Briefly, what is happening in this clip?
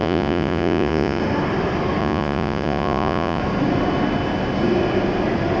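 Steady rumble and hum of an enclosed shinkansen station platform, with a faint steady high whine over it; no train is passing and the level holds even throughout.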